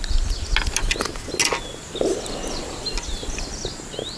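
A few sharp clicks and taps from hands handling fishing tackle and a small caught fish, then a run of short chirping bird calls through the second half.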